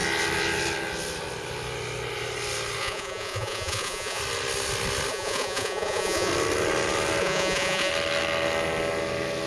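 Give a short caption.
Bailey V4-200 four-stroke paramotor engine and propeller running in flight.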